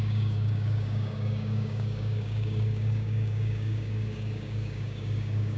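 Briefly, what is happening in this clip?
Steady low rumbling hum of a lit gas grill's burners, heard with the lid open.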